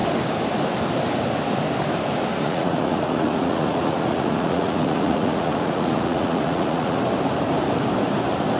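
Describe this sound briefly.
Water of the Vydra river rushing steadily.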